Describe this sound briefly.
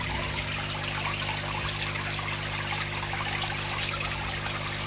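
Water trickling and splashing into a koi pond from its waterfall and filter return, with air-pump bubbles breaking the surface, over a steady low hum.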